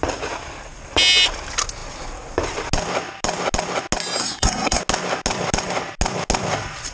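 A shot-timer beep sounds about a second in, starting a USPSA stage. About a second and a half later a CZ 75 Tactical Sports Orange pistol fires about a dozen shots, mostly in quick pairs.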